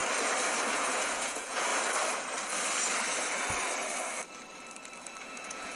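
Loud rushing noise of a car being driven fast, with a louder surge about two seconds in. The noise cuts off suddenly about four and a half seconds in, leaving a quieter hiss with a few steady high tones.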